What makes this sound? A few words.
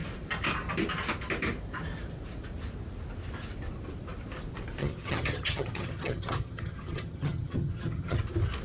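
cricket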